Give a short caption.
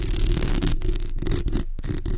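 Long acrylic nails scratching rapidly on a microphone's bare metal mesh grille.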